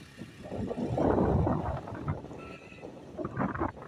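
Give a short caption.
A moving vehicle heard from on board.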